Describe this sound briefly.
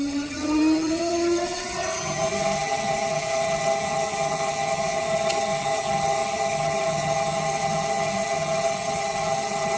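2.2 kW water-cooled CNC router spindle running with a steady whine.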